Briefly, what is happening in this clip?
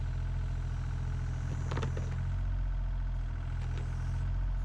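Takeuchi TB235-2 mini excavator's diesel engine running steadily while the bucket digs around a tree stump, with a few short knocks and crackles from the bucket working at the stump and roots.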